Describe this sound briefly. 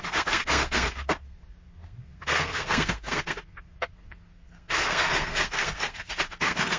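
Loose plastic Lego bricks rattling and clattering as hands rake and stir through a plastic storage tub full of them, in long stretches broken by short pauses.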